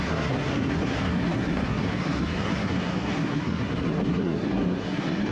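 Wind buffeting the camera microphone: a steady, gusting rumble.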